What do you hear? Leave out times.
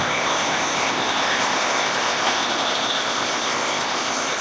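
Outdoor stream-bank ambience: a steady hiss with a high, fast trill that comes and goes.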